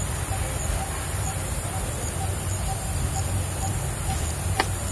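Outdoor ambience: a steady high hiss over a low rumble, with a faint short sound repeating about twice a second and one sharp click near the end.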